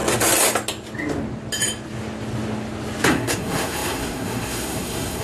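Cutlery clattering as a kitchen drawer of utensils is rummaged for a fork, with a short metallic ringing clink about one and a half seconds in and a single knock a little past halfway, as of the drawer being shut.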